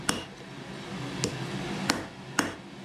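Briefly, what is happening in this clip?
Hand hammer striking a red-hot iron axe blank on an anvil.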